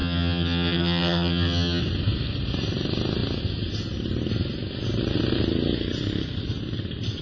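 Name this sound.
lawn mower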